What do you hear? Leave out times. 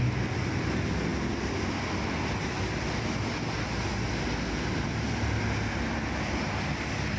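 Steady passing traffic on a rain-soaked road: motorcycles, minibuses and cars going by with engine noise over a constant hiss of tyres on wet pavement.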